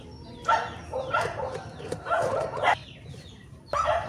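Backyard chickens calling: four or five short, separate calls spread over a few seconds.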